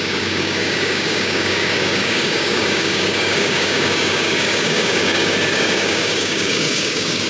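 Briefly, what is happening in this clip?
Fendt 820 Vario tractor and New Holland BigBaler 1270 running while baling hay.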